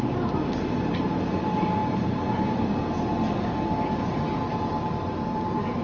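Steady low rumbling room noise of a convenience store interior, with a thin steady high tone running through it and a few faint ticks.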